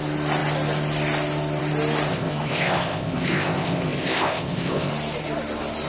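A motorboat's engine running with a steady low hum, the note wavering near the end, over repeated swishes of water rushing past the boat.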